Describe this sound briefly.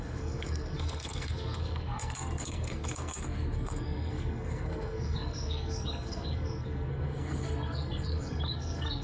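A small bird chirping in quick runs of short falling notes, over a steady low hum.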